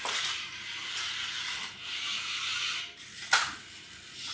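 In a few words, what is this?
toy car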